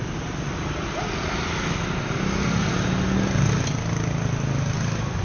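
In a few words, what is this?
road traffic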